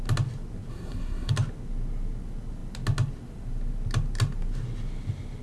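Computer mouse button clicking: single sharp clicks at uneven intervals, about seven in all, over a low steady hum.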